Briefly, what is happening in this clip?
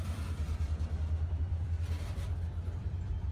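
Freight train rolling past at close range: a steady heavy low rumble with repeated clanks and clatter from wheels and cars.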